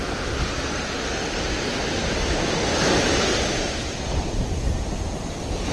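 Ocean surf breaking and washing up the sand, with wind buffeting the microphone; one wash swells up about three seconds in.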